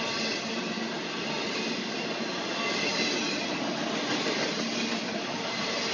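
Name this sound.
freight train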